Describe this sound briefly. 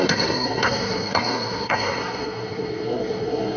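Hammer blows on a steel drift set in a single-cylinder Dongfeng diesel's cylinder head.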